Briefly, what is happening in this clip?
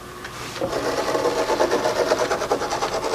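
A Mesmergraph sand drawing machine starting up.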